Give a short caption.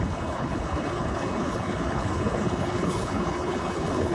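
Excavator digging and loading dirt: its diesel engine runs steadily under load with a heavy rumble, and a few knocks are heard along the way.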